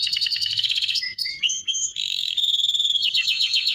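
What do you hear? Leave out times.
Yorkshire canary singing in two long bouts of rapid trills and rolls.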